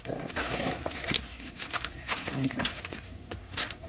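Dry, brittle tamarind pod shell crackling and its fibrous strings tearing as fingers peel the pod, a scatter of small irregular crackles and clicks. A brief voiced hum comes about half a second in.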